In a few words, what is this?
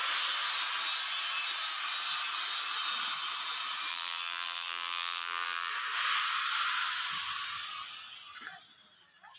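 power tool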